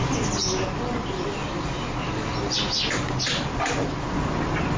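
Cage songbirds giving short, sharp, high-pitched chirps: one about half a second in, then a quick run of several between about two and a half and three and a half seconds in.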